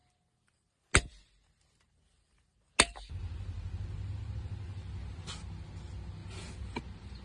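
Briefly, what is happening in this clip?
Hammer striking a steel wedge set on shims in a crack of rock, about ten sharp ringing clangs.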